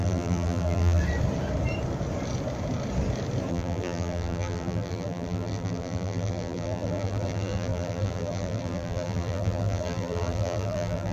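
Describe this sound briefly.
Road and wind noise from a phone dashcam on a moving motorcycle, with the rumble of passing cars and trucks.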